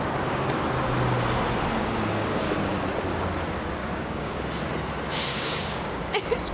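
Street traffic noise with a vehicle engine running close by, steady throughout. About five and a half seconds in, a loud hiss lasts about half a second, followed by a couple of short clicks.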